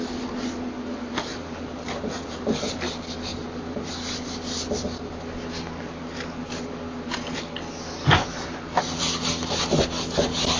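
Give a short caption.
Cloth rag wiping and rubbing over the wooden surfaces inside a cabinet, in irregular strokes.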